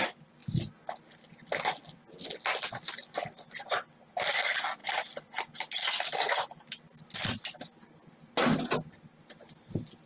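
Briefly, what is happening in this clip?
Plastic shrink wrap on a trading-card box crinkling and tearing in irregular bursts as gloved hands work it open, with sharp knocks of cardboard boxes handled on the table. A faint steady hum runs underneath.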